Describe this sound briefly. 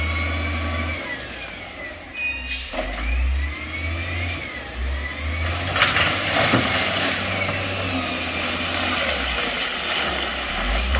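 Heavy construction vehicle's diesel engine running and revving up and down, with a few sharp knocks.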